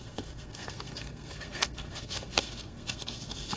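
Pokémon trading cards being handled and sorted by hand: a run of small clicks and rustles.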